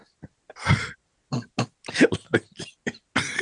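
A man's non-speech vocal sounds: two throat-clearing coughs, then a quick run of short, breathy voice bursts.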